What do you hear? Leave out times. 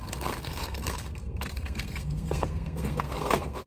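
Hands handling cash and loose change, giving soft rustling and small scattered clicks, over a low steady hum.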